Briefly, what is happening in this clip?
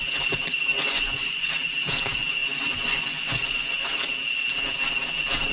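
Steady high-pitched drone of rainforest insects, holding one pitch throughout.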